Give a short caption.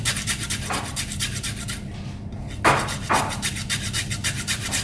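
Carrot being grated on a handheld metal flat grater: quick, rhythmic rasping strokes in runs with brief pauses between them.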